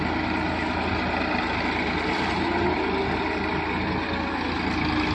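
Tractor's diesel engine running steadily at low speed while it pulls a row-crop implement.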